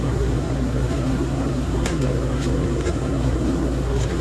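Steady low electrical hum of room tone, with a few faint ticks of a stylus on a tablet as a word is handwritten.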